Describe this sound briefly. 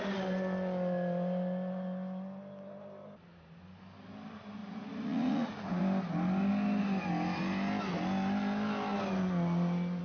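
Volvo 140-series rally car engines at high revs.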